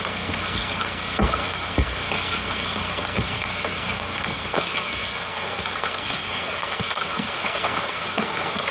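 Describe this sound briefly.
Light rain falling on a pond: a faint, steady hiss with scattered louder drops.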